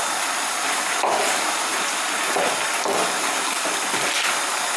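Chicken, vegetables and mung bean sprouts sizzling in a deep frying pan, stirred with a wooden spoon that knocks and scrapes against the pan four times.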